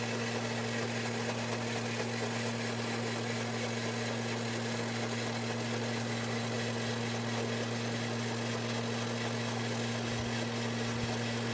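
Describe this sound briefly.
Horizontal metal-cutting band saw running steadily, its blade sawing through a metal frame tube: a constant motor hum under an even cutting noise.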